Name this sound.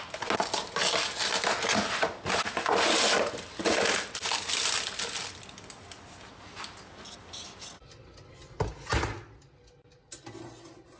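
plastic wrapper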